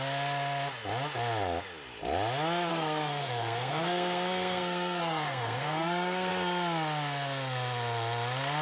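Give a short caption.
Husqvarna 181 SE two-stroke chainsaw with a 20-inch bar cutting eucalyptus logs. The engine runs at full revs, its pitch dipping and recovering again and again as the chain bites into the wood.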